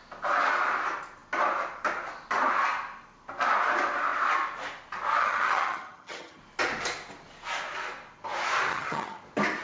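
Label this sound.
trowel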